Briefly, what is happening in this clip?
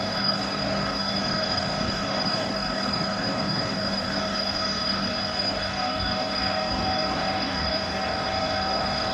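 Steady drone of a helicopter heard from on board.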